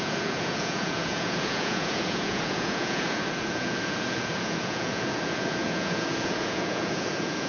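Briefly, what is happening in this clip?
Jet engines of a Boeing 787-9 airliner running steadily during pushback: a constant hiss with a steady high whine and a fainter lower tone.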